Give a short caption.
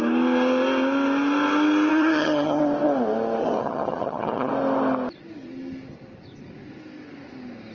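BMW E36 320i rally car's straight-six engine at high revs, its pitch climbing and dropping back with each upshift as it accelerates hard.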